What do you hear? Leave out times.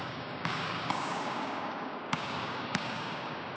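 Basketball bouncing on a hardwood gym floor.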